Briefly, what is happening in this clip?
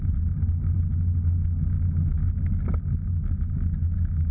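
Steady low rumble of wind buffeting and road vibration picked up by a GoPro Hero 3 mounted on a road bike as it rides along.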